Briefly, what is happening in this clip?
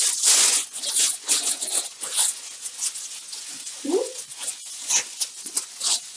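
Iridescent cellophane and tissue paper crinkling and crackling in irregular bursts as they are gathered and pleated by hand around a bottle.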